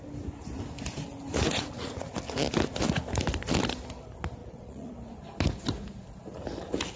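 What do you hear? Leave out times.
Handling noise from a hand-held camera: irregular clicks, knocks and rubs from fingers and grip moving against the body of the device close to the microphone, some of them sharp.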